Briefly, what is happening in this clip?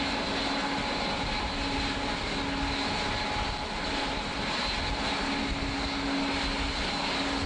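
Boeing 777-200's twin turbofan jet engines running at taxi power: a steady rush with a constant whine.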